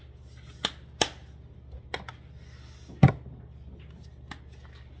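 A handful of sharp clicks and knocks, as small kitchen items are handled at an open food processor bowl. The loudest knock comes a little past three seconds in.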